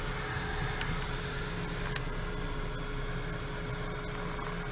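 Car interior noise in slow traffic: a steady low rumble of the engine and tyres heard from inside the cabin.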